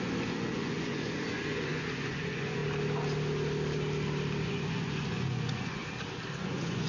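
A steady low motor hum in the background that drops and thins out about five and a half seconds in, with faint light crackles as charred skin is picked off grilled fish.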